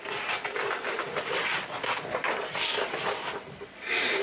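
Paper instruction booklet being handled and its pages turned, rustling with a few light taps and a louder page swish about four seconds in.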